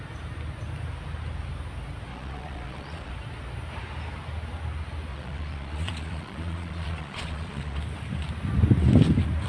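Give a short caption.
Wind buffeting a handheld camera's microphone.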